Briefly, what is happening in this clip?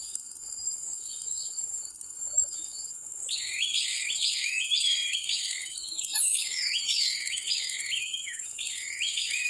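Steady high-pitched drone of insects with scattered bird chirps.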